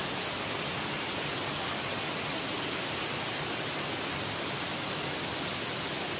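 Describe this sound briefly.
Steady rushing of water from a rocky stream among boulders, an even unbroken hiss.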